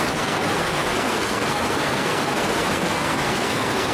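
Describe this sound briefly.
Heavy rain falling steadily in a dense, even hiss.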